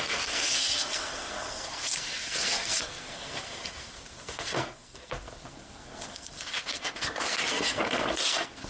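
Handling sounds on a tabletop art journal: a cloth wiping, paper and a stiff board rustling, with one sharp tap about four and a half seconds in. Near the end there is denser rustling as a flat board is pressed down over a stencil on the paper.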